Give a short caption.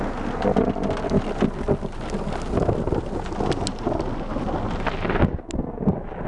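Thunderstorm: heavy rain pattering on a surface, with thunder rumbling low underneath.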